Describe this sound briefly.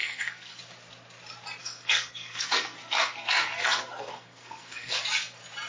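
Foil trading-card packs being handled and torn open: a series of irregular crinkling rustles.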